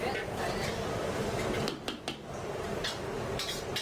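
A metal spatula clanks and scrapes against a large steel wok as pad thai noodles are stir-fried, over a steady frying hiss. About two seconds in the hiss briefly drops and a few sharp clanks stand out.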